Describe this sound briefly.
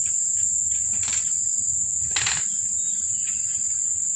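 Crickets chirring steadily in a high, unbroken tone, with faint light ticks from a cat lapping water out of a plastic tub.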